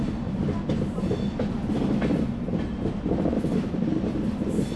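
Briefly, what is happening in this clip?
Passenger train running along the track: a steady low rumble with faint clicks of the wheels over rail joints.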